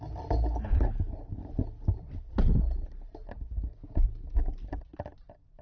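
Camera being picked up and moved by hand: irregular knocks, bumps and rubbing right on the microphone, with the loudest thump about two and a half seconds in.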